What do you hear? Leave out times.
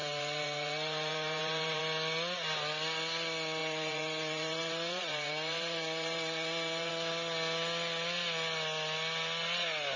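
Petrol chainsaw ripping lengthwise down a log, running hard under load with its engine pitch dipping briefly each time the bar is pushed into the cut.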